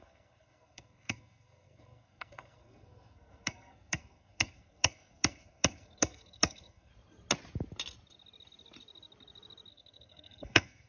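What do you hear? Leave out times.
A tool striking wood in an uneven series of sharp blows.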